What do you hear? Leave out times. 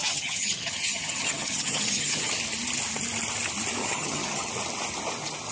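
Floodwater splashing and sloshing, over a steady hiss.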